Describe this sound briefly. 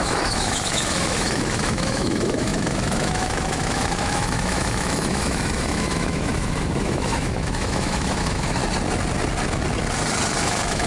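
Go-kart running at speed on an indoor track, heard from the driver's helmet.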